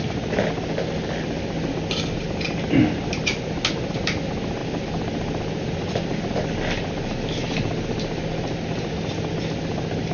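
Small clicks and light knocks of hands handling the plastic and metal print-head carriage of a Creality CR-10 3D printer, the loudest knock about two and a half seconds in, over a steady faint hum.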